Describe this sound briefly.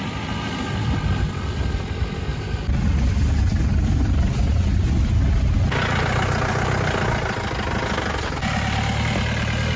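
SUV engine labouring at low speed through deep mud.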